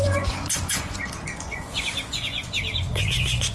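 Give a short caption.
Chow Chow puppies giving short high squeaks and whimpers.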